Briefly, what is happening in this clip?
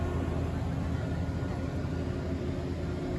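Gondola lift station's drive machinery running, a steady low mechanical hum with several held tones.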